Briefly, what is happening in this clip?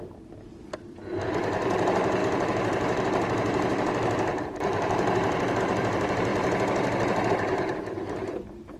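Electric domestic sewing machine stitching in bursts, top-stitching the seams of a cotton bandana.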